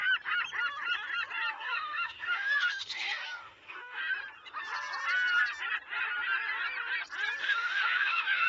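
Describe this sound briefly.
A flock of birds calling, with many overlapping calls crowding one another continuously.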